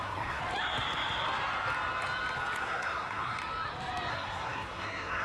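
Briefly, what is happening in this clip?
Indoor volleyball: sneaker squeaks on the sport court and ball hits over the chatter of a crowd in a large hall.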